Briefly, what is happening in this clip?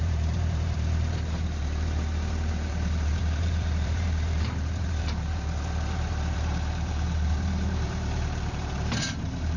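Cat 277B skid steer's four-cylinder diesel engine running steadily.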